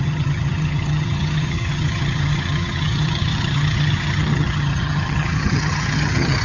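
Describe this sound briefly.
Small single-cylinder engine of a 7-horsepower custom riding mower running as the mower climbs a dirt trail.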